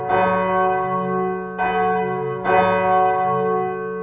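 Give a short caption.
Bronze church bells cast by Michiels of Tournai in 1957, swinging and ringing inside the belfry.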